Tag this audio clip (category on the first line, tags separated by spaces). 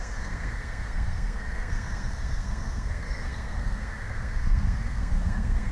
Soundscapes > Nature
field-recording natural-soundscape meadow soundscape raspberry-pi nature phenological-recording alice-holt-forest